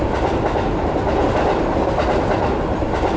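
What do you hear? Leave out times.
Train passing: a steady rumble of wheels on rails with the clickety-clack of rail joints.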